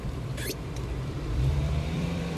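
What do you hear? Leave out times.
Car engine and road rumble heard from inside the cabin while driving; the engine note steps up and drops back several times as the car speeds up and slows.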